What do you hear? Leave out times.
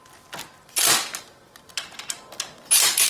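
Hand ratchet clicking in quick bursts as steel bolts are run in, with metal parts and tools clinking.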